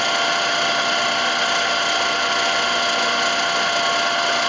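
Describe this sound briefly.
1977 Ikeda RM-1375 radial arm drill running, its spindle turning while the quill power-feeds down toward the depth stop: a steady mechanical hum from the drive motor and gearbox, with a few fixed whining tones.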